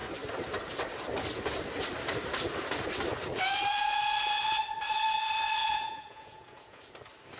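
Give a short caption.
Steam train running along, the steady rumble and clatter of the carriage heard from its window.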